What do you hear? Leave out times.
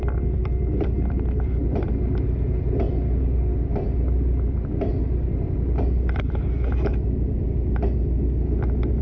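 Motorcycle engine running at low speed with a steady low thrum.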